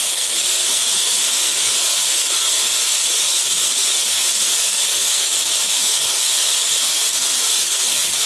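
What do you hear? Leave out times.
Waterfall: several cascades pouring down a rock face into a plunge pool, a steady rushing hiss.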